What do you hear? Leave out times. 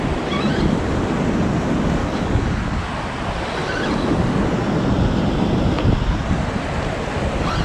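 Steady rush of churning water from a spillway outflow, with wind buffeting the microphone.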